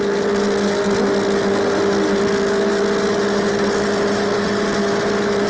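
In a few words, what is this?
race car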